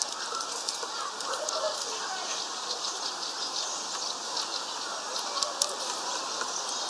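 Small songbirds chirping and twittering at a seed feeder: many short, high calls come in quick, uneven succession over a steady outdoor background.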